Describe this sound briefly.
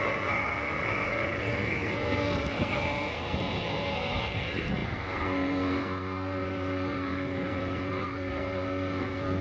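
Knapsack power sprayer's small petrol engine running steadily.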